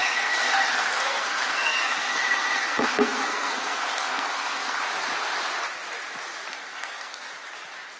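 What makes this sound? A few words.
applause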